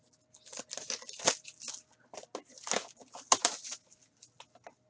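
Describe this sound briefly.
Hands unsealing and opening a hockey trading-card box: cardboard and wrapping rustle in short strokes with a few knocks.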